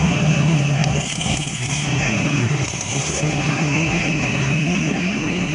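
Arc (stick) welding on a motorcycle's kick-start lever, welding it to its shaft: a steady low welder hum under the arc's crackle, with two stronger bursts of crackling about a second in and about three seconds in.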